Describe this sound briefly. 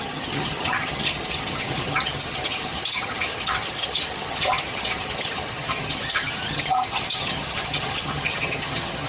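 Steady rain pattering and dripping, with many sharp drip ticks.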